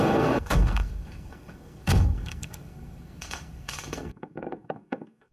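A loud rushing noise cuts off abruptly, then two heavy thuds about a second and a half apart, the second louder, each with a low boom after it. Quieter, scattered knocks follow.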